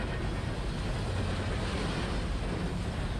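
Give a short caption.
Freight train rolling past, the steady rumble and clatter of its cars on the rails.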